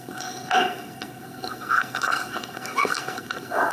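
Very sticky slime being worked with the fingers and pulled from a small plastic jar: a run of small wet clicks and squelches, with one sharp click under a second in.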